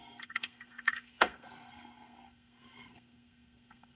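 Hyundai transmission drain plug being spun out by hand: a run of small metallic clicks and rattles, with one sharp click about one and a half seconds in, as the plug comes free and fluid starts draining into the pan.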